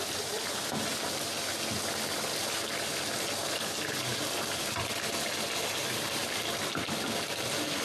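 Prawns frying in a thick masala in a non-stick wok: a steady sizzle and bubble as the liquid cooks down, with a few light knocks of a wooden spatula stirring against the pan.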